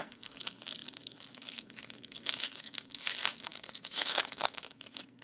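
Clear plastic wrapping crinkled and torn by hand as a trading-card pack is opened: dense crackling and tearing, loudest about four seconds in, that stops just before the end.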